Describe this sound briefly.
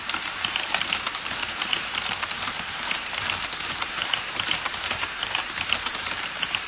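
HO-scale model trains running across a model truss bridge on KATO Unitrack: a continuous rapid clicking and rattling of small metal wheels over the rail joints.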